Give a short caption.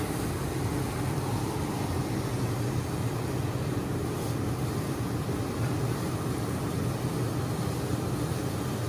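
Fire engine's diesel engine running steadily at raised speed to drive its pump, which is supplying a hose line, with a fainter hiss of water spray and steam.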